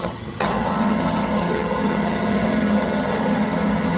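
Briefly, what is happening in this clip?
Canon all-in-one printer starting up after being switched on.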